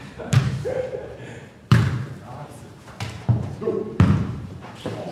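A football being kicked, headed and bouncing on a hard indoor floor during a football tennis rally: about seven sharp thuds at irregular intervals, the loudest about two seconds in and near the end, echoing in a large hall. Players' short shouts come between the hits.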